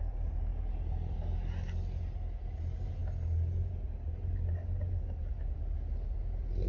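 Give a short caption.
Car engine running.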